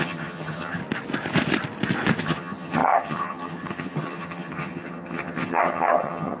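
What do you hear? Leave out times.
A dog barking.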